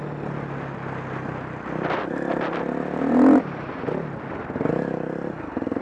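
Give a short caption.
KTM 350 SX-F motocross bike's single-cylinder four-stroke engine revving hard and easing off again and again as it is ridden on a dirt track.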